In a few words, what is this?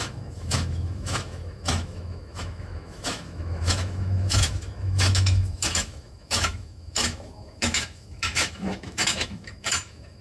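garden tool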